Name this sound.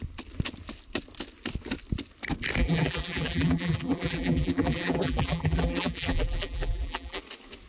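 digging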